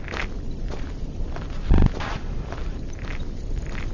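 Footsteps of a person walking in shoes, irregular knocks about every half second with a heavier thud about two seconds in, over a steady low rumble.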